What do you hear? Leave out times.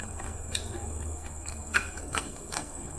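Close-miked eating sounds: scattered sharp clicks and crunches of chewing and of hands handling food and leafy greens.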